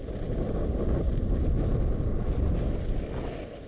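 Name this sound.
wind noise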